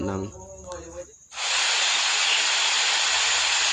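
A steady, even hiss starts suddenly about one and a half seconds in. It is the soundtrack of a video clip playing back in the KineMaster editing app. A man's voice speaks briefly just before it.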